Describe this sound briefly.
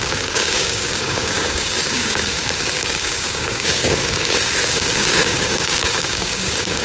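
Duck pieces sizzling on a wire grill over an open fire: a steady hiss with scattered sharp pops and crackles.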